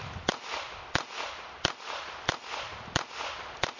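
Volquartsen ENV-9 .22 LR semi-automatic pistol with a 9-inch barrel, fired in a steady string of about seven shots, roughly one every two-thirds of a second. Each shot is a sharp crack followed by a short echo.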